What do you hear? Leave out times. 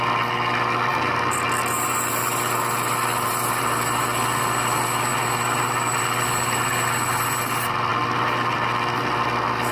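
Sharpening machine's electric motor running steadily with its grinding wheel spinning, while the steel jaws of a Mundial 722 cuticle nipper are ground against the wheel's edge. It is the first, coarse finishing pass on the cutting edge.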